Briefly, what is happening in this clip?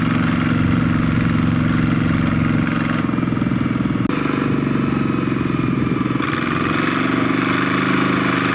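Single-cylinder diesel engine of a two-wheel walking tractor running hard under load, pulling a loaded trailer through deep mud, with a knocking diesel clatter.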